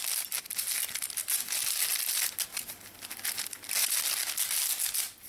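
Plastic 5x5 speed cube's layers being turned fast, a dense clatter of clicks and scrapes in bursts that ease off briefly about halfway through and again near the end. The layers are being forced hard to test whether the cube pops.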